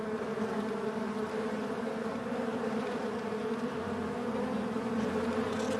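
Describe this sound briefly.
Many bees in a beehive buzzing together in a steady, dense hum, with a faint click now and then.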